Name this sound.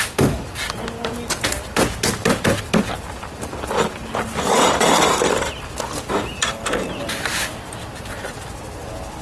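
pool coping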